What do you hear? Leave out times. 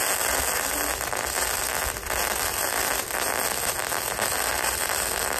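MIG welding arc crackling steadily as a bead is laid on a cast iron wood burner.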